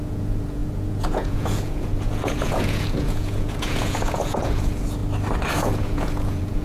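Pages of old bound magazines turned by hand: a handful of paper rustles and flicks, the loudest a little under four and a half seconds in, over a faint steady hum.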